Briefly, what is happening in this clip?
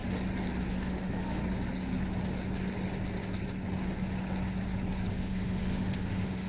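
Steady rain falling on wet paving, with a constant low hum underneath.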